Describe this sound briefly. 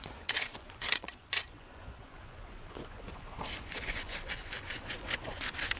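A plastic hand scoop scraping and digging into creek gravel and soil.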